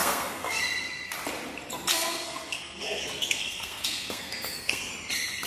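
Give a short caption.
Badminton rally in a large hall.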